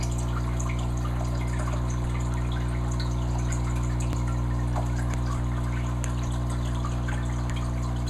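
Aquarium filter and air bubbler running: a steady low electrical hum with water trickling and bubbling, and scattered small drips and splashes.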